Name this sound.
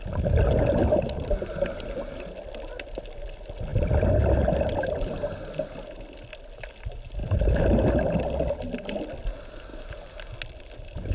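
scuba bubbles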